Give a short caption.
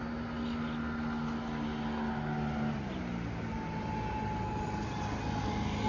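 An engine running steadily.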